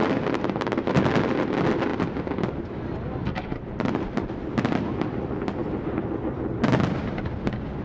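Aerial fireworks display: shell bursts and crackling overlapping in a dense, continuous barrage of sharp bangs, with a heavy cluster about one and a half seconds in and another strong burst near the end.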